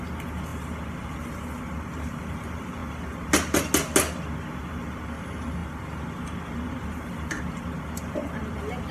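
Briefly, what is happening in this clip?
Wooden spatula stirring pasta in pesto sauce in a steel frying pan.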